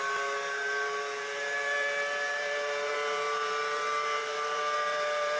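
Ferrari F138 Formula One car's 2.4-litre V8 at full throttle, heard from the onboard camera: a high, steady engine note that climbs slowly as the car gathers speed in a high gear.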